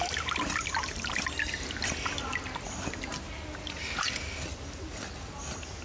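River water trickling, with scattered small drips and splashes as a wet cow stomach is handled in the shallows.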